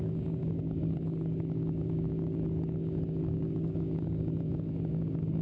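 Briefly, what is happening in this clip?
Boeing 747-400 cabin drone from its General Electric CF6-80C2 turbofans at climb power. It is a loud, steady hum with a strong low tone and a few fainter tones over a rushing airflow noise.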